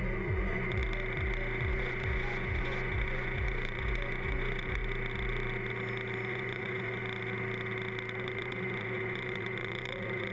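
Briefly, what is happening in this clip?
Trail motorcycle engine running at a steady cruising speed.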